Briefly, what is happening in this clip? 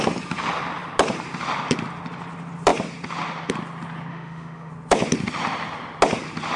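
Jaw Breaker 200-gram consumer firework cake firing.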